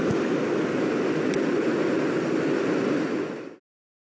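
Steady background noise with two faint clicks, cutting off abruptly near the end.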